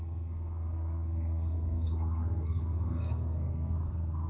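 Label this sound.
rumble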